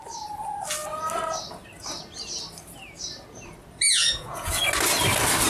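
Green parakeet chirping softly, then giving a quick burst of sharp squawks about four seconds in, followed by a loud fluttering rush as it flaps its wings hard.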